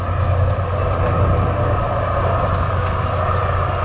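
Sailing yacht's inboard engine running steadily under way, a low even hum with a wash of noise above it.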